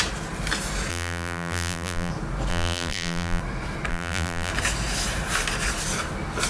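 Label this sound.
paper packaging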